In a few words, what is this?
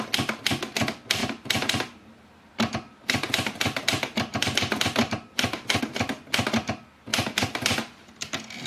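typewriter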